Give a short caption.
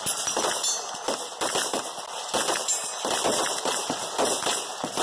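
Many guns firing rapidly at once in a 'mad minute' of sustained fire.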